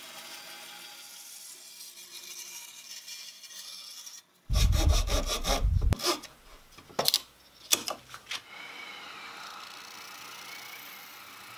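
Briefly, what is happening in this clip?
A random orbital sander running steadily on a wooden guitar body.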